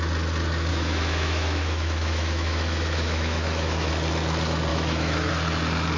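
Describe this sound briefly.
Petrol plate compactor running at a steady speed with a constant low hum, its vibrating plate tamping down a sand base.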